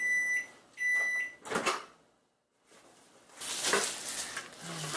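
Microwave oven beeping twice, each a half-second steady high tone about a second apart, signalling that its four-minute cooking cycle has ended. After a brief silence, rustling handling noise follows.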